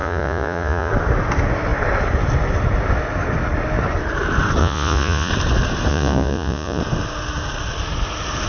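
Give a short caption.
Wind rushing over the microphone and road rumble from a Onewheel XR electric board rolling at speed on pavement.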